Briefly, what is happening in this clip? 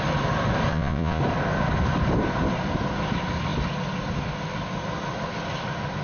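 Diesel switcher locomotive engine running steadily, a low drone with a higher whine above it that slowly rises and falls in pitch, and a few faint clanks.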